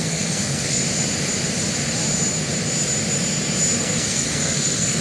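Engines of a Sikorsky VH-3D Sea King helicopter (Marine One) running on the ground: a steady, loud rush with a thin high whine held on top.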